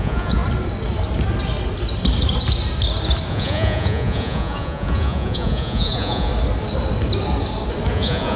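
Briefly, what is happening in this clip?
Basketball game on a hardwood court in a large, echoing sports hall: a ball bouncing and many short, high-pitched sneaker squeaks as players move, over steady hall rumble.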